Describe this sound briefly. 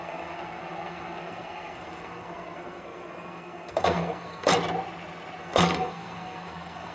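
Alzmetall pillar drill's electric motor switched on.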